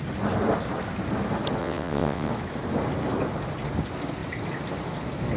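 Thunder from a lightning flash rolling in, a low rumble that swells under half a second in and keeps rumbling on.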